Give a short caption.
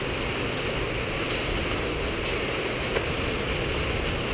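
Steady rain and wind noise, with a few faint clicks as hands handle a small RC helicopter.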